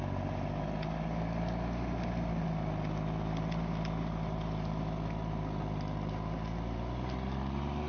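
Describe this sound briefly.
Timberjack 225 cable skidder's diesel engine running under load as the machine drives through the woods.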